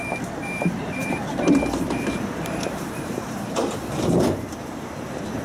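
Siemens Combino tram's door-closing warning beeps, short high beeps about two a second that stop about two and a half seconds in, over passenger chatter, with a knock about one and a half seconds in.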